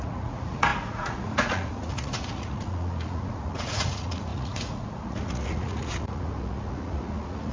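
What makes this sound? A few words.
cookie tin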